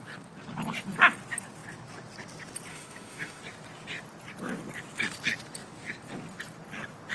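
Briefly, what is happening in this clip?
Two dogs play-fighting.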